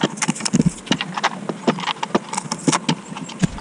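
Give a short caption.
Parallel bar clamps being set and tightened on a glued-up wooden tabletop.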